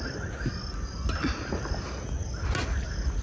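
Crickets chirping in a steady pulsing trill, with a few sharp taps, the loudest a little under two and a half seconds in, over the low rumble of a handheld phone being moved.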